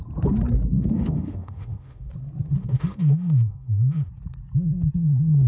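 Sound picked up by a camera held underwater while snorkelling: a heavy low rumble of moving water and bubbles. Through it runs a muffled voice heard through the water, wavering up and down in pitch. A burst of splashing comes near the end.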